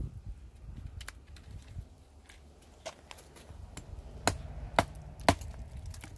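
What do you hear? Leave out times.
SOG Tech Bowie knife, an AUS-8 steel hollow-ground blade, chopping into a stick of seasoned oak: about half a dozen sharp strikes at uneven intervals.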